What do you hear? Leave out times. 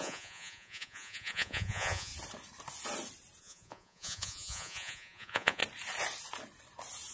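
Paper pages of a bound book being turned and smoothed by hand.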